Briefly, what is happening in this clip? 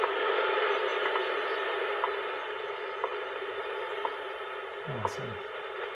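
Shortwave radio reception of the WWV time-signal station: a steady hiss of static, narrow like a radio speaker.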